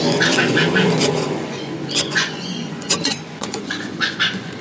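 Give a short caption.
Light taps and clicks of marking-out tools, a steel ruler, tape measure and pen, handled on a pine board and wooden workbench.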